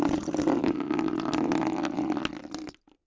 Water being poured out into a plastic bucket
splash, trickle, stream, water, fluid, bottle, pouring, pour, filling, aqua, Liquid, bucket